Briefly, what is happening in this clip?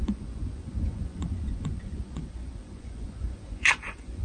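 Small handling sounds of glass paint bottles.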